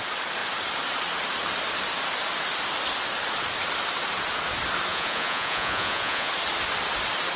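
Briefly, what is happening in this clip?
Steady rushing sound of running water, unchanging throughout.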